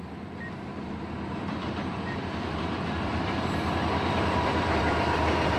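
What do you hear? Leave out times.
Reading & Northern freight train led by two diesel locomotives approaching.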